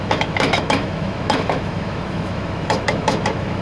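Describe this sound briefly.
Irregular clicks and knocks of a tin can and utensils against a cooking pan as a can of Rotel diced tomatoes is emptied into cheese sauce. A steady low hum runs underneath.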